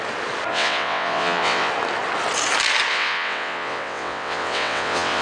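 Ice hockey play in a rink: a steady hiss of skates on the ice, broken by a few sharp clacks of sticks and puck, the loudest about two and a half seconds in.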